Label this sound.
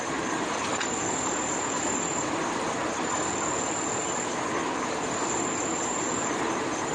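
insect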